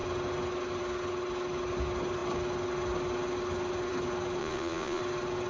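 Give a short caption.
A steady, even hum with a faint hiss under it, broken by a few dull low thumps.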